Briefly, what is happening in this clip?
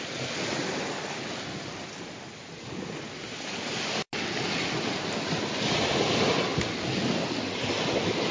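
Surf washing onto a beach, swelling and ebbing, with wind on the microphone.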